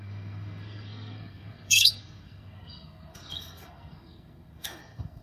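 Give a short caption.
Lovebirds calling: sharp, high single chirps scattered through.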